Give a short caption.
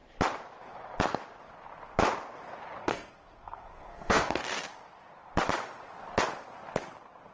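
Fireworks display.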